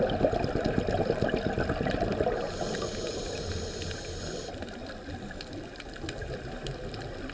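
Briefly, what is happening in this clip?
Underwater sound recorded through a diving camera: a steady wash of water and bubble noise that swells and fades, with a few short high hisses.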